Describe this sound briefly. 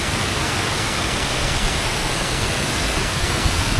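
A waterfall rushing through a canyon: a steady, unbroken roar of falling water.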